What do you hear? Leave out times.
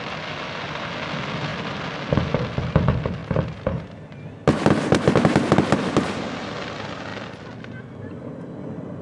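Fireworks display: a rapid volley of sharp aerial shell bursts, each volley trailing off in a long fading wash of sound.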